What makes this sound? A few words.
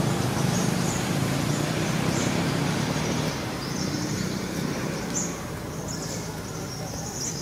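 insects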